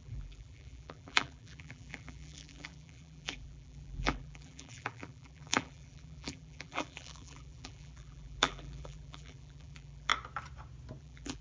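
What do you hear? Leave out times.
Hands pressing, poking and squishing a thick teal slime, giving scattered sharp clicks and pops.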